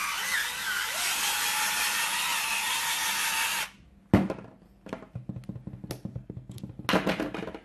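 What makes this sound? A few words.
cordless drill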